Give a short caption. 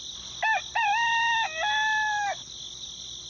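Insects chirring steadily in high, even bands.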